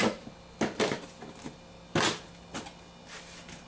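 Cardboard specimen box being closed and set down in a chest freezer: a series of short knocks and scrapes of cardboard and plastic, the loudest a little past two seconds in.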